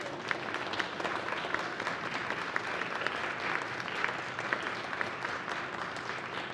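A small audience of a few dozen people applauding: steady, dense hand clapping that keeps an even level throughout.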